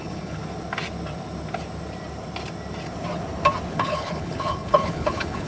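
Minced garlic sizzling in oil in a warm non-stick skillet while a silicone spatula scrapes it off a paper plate and pushes it around the pan. Short scrapes and light clicks come in the second half, over a steady low hum.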